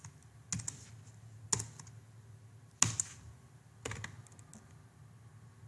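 Computer keyboard keystrokes and mouse clicks: about half a dozen separate clacks at uneven intervals, the loudest about three seconds in, over a faint steady low hum.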